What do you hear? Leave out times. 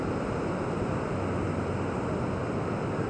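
Steady rushing of river water pouring over a low dam and tumbling through rocky rapids, an even, unbroken wash of noise.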